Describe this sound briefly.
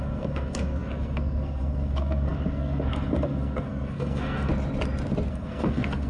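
Clicks, knocks and scraping of the plastic front wheel-well liner of a Nissan 350Z being handled and pulled down, over a steady low hum.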